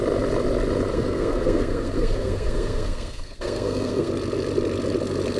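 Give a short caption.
Electric trolling motor running hard, straining to push the boat through reeds.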